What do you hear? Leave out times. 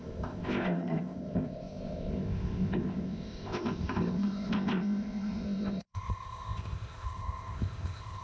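A John Deere 210G excavator's diesel engine runs with knocks and clunks as its bucket dumps dirt into the truck bed.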